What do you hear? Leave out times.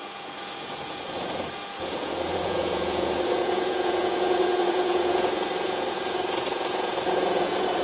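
Benchtop drill press running steadily, drilling test holes in an aluminium profile, louder and uneven while the bit cuts.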